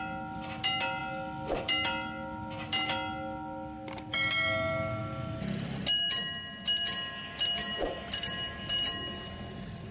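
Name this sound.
crossing bell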